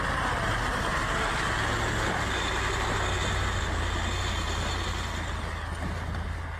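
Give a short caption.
KamAZ logging truck's diesel engine running under load as it fords a flooded crossing, its wheels churning and splashing through the water.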